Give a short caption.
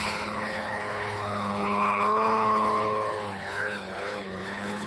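Snowmobile engine revving up and down as the sled carves through deep powder.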